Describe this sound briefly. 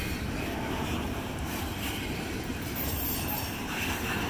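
Double-stack container well cars of a long freight train rolling past: a steady rumble and clatter of steel wheels on the rails.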